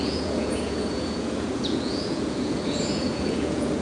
Parque da Cantareira - Núcleo do Engordador - Trilha da Mountain Bike - i
Register of activity in the morning.